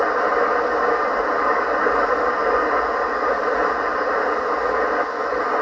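Steady static hiss of HF band noise from a ham-radio transceiver's speaker, receiving in upper sideband on an empty frequency.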